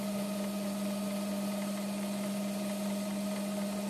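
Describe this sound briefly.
Metal lathe running at high speed with a steady hum while a cutting tool skims the copper commutator of a router armature, giving a higher whine that comes and goes as the tool bites.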